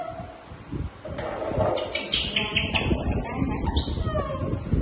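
Baby monkeys giving high-pitched squeaky calls: a quick run of short chirps about two seconds in, then one rising squeal about four seconds in, over soft rustling of handling.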